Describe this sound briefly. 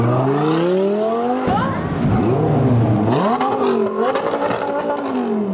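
Audi R8 V10 Plus's 5.2-litre V10, tuned to 630 hp with an aftermarket Per4mance exhaust, accelerating hard.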